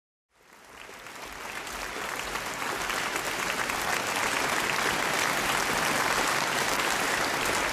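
Audience applauding. It comes in about half a second in, builds over a couple of seconds to a steady dense clapping, and begins to die away at the very end.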